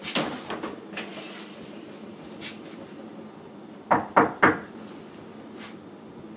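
Refrigerator door pulled open with a cluster of clicks, then things handled on its shelves, with three sharp knocks in quick succession a little past halfway.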